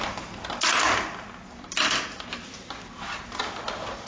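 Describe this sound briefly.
Plastic ball-and-stick molecular model pieces clicking and clattering as they are pulled apart and refitted, in a few short bursts.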